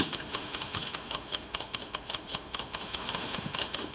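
An analog chess clock ticking steadily, about five ticks a second.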